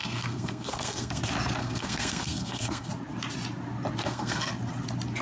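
Irregular small clicks and light rustling from a plastic action figure and its parts being handled and fitted.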